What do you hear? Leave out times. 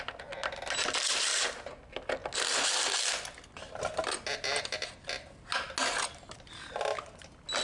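Clinks and knocks of motorcycle parts and hand tools being handled.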